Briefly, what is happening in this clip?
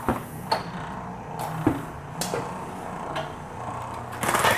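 Little David Loveshaw 16A case taper running with a steady drive hum. Sharp clicks and knocks come as a box is fed in and the flaps and rollers are engaged.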